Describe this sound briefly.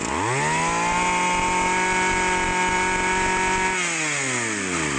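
G2KC (Zenoah Komatsu) two-stroke brush cutter engine, just pull-started, running at idle.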